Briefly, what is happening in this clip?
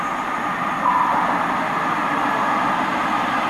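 An Öresundståg electric train running into an underground tunnel station, growing louder as it comes in. It carries a high whine of several tones that slowly fall in pitch as it slows.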